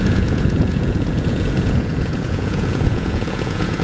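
Several vintage snowmobiles' two-stroke engines running together at idle, a steady, loud sound.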